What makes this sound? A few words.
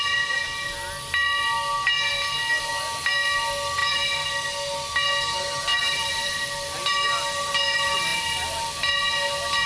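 steam locomotive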